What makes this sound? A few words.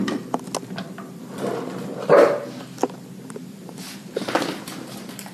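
dog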